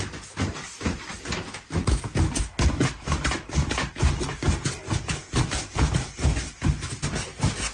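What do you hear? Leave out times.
A very large mass of bread dough kneaded by hand on a wooden table.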